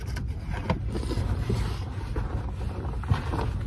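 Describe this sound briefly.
Low, steady outdoor background rumble with a few light clicks and rustles.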